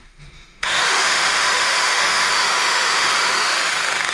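Powered pipe press tool running as its press jaw closes on a press fitting of a multilayer composite heating pipe. A steady motor whine starts suddenly about a second in, runs for about four seconds, and tapers off near the end as the press cycle completes with the jaw fully closed.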